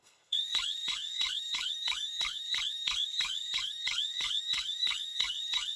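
Siren buzzer of a Qlight SNES explosion-proof warning light sounding its alarm. It starts about half a second in as a loud, rapidly repeating rising whoop, about three sweeps a second.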